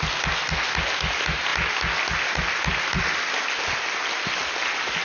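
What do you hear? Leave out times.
Audience applauding.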